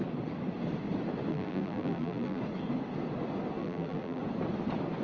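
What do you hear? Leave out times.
Passenger train coaches rolling along the track, heard from an open coach window: a steady rumble of wheels on rails.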